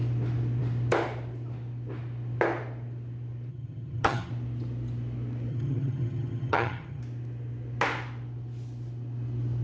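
Meat cleaver chopping raw chicken on a plastic cutting board: five sharp chops, irregularly spaced one to two and a half seconds apart, over a steady low hum.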